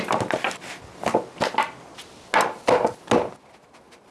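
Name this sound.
knocks on wood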